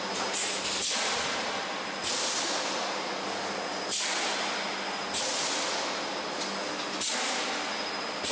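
Seam welding line for transformer radiator panels running, with a hissing burst every one to two seconds, each starting sharply and fading, over a steady low hum.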